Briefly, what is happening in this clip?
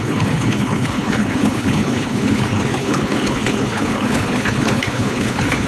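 H0-scale model diesel locomotive pulling a train of tank wagons along the track: a steady low rumble of the motor and wheels, with scattered faint clicks.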